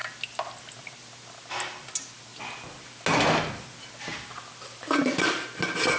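Chicken bone broth poured from a glass jar into a steel saucepan, with faint trickling and small clicks, then a single sharp clunk of the glass jar about three seconds in. Near the end, a short clatter and scrape as a plastic lid is put back on the jar.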